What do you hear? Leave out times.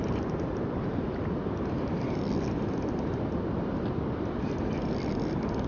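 Steady rushing of river water pouring from a dam's outflow, an even, unbroken noise.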